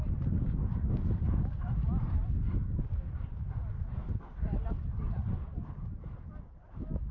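Wind rumbling on a rider-mounted camera's microphone over the muffled hoofbeats of a horse moving across a grass field; the rumble eases off about five and a half seconds in.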